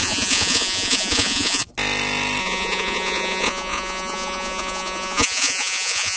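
A kitchen mixer tap running into a stainless steel sink with a steady hiss. Just over a second in, an espresso machine's pump takes over, humming with a steady, many-toned drone as the coffee pours. Near the end a bathroom basin tap runs, hissing again.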